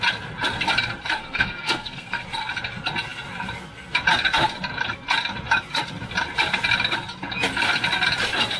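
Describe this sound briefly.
John Deere 348 square baler with its #42 pan kicker (ejector) running while baling: a steady mechanical clatter and rattle with rapid irregular knocks, over a tractor engine.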